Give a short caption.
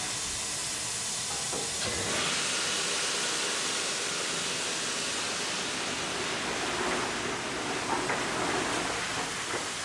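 BR Standard Class 9F steam locomotive hissing steam loudly and steadily, the hiss brightening and dulling several times, with faint knocks from coal dropping into its tender from the coaling chute.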